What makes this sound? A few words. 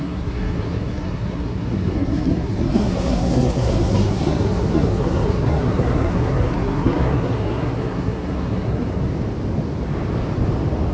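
ocean surf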